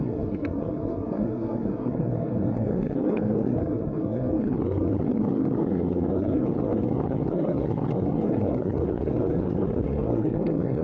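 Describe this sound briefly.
Off-road trail motorcycle's engine running steadily at riding speed, heard from a camera mounted on the bike, with a few sharp knocks from the ride.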